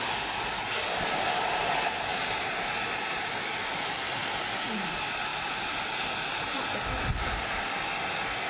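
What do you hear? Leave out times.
Hair dryer running steadily, an even rushing noise with no change in pitch or level.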